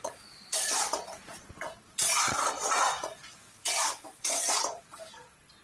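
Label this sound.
spatula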